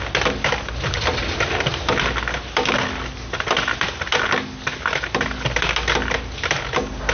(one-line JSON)
{"title": "Punto Franco Nord, Trieste, Italy - rain rops percussion", "date": "2013-09-11 14:40:00", "description": "Punto Franco Nord, derelict workshop building, percussive rain drops falling on a bunch of metal pieces and plastic\n(SD702, AT BP4025)", "latitude": "45.66", "longitude": "13.77", "altitude": "2", "timezone": "Europe/Rome"}